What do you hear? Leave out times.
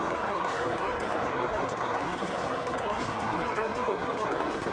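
A 1999 Orion V CNG bus, its Detroit Diesel Series 50G natural-gas engine and Allison B400R transmission running with a steady whine, with light rattles and clicks over it.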